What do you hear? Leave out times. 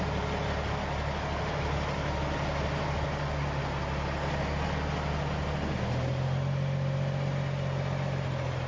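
Cummins ISX 14.9-litre inline-six turbo diesel of a 2000 Freightliner FLD semi truck idling steadily.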